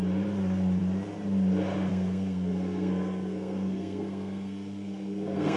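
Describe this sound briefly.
An off-road 4x4's engine revving up and down over and over.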